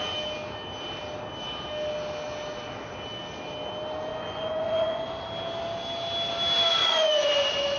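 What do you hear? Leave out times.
High whine of a Detrum 70 mm electric ducted fan on a foam RC jet in flight.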